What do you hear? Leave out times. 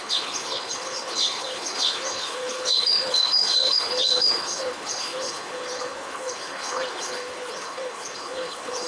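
Birds calling in woodland.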